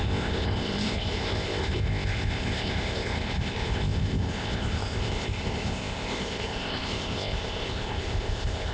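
Crane engine running steadily as it lifts the mast: a continuous low rumble with a steady hum over it.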